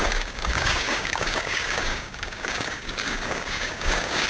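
Twigs and leaves of dense scrub bushes crackling and rustling as someone pushes through them on foot, swelling and fading in an uneven rhythm of steps.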